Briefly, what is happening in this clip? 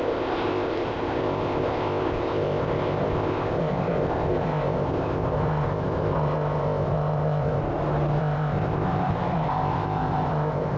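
A steady engine hum over continuous outdoor background noise.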